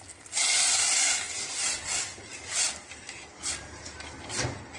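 Water poured from a glass into a stainless steel pot of bulgur pilaf, a loud splash lasting about a second, followed by a metal spoon stirring and scraping against the pot several times.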